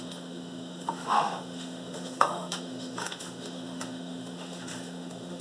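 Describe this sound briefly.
Milk gelatin mixture pouring and dripping from a metal bowl into a silicone mold, with a few short spatula sounds against the bowl over a steady low hum.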